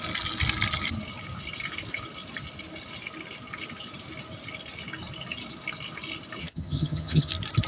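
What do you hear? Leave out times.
Hot oil sizzling and crackling as seasoned free-range chicken pieces deep-fry in a wok over a wood fire, with knocks of the tongs turning them.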